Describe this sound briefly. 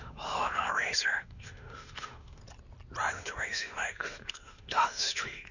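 Gum chewed close to the microphone, with many short wet clicks and smacks throughout, between spells of soft whispered talk.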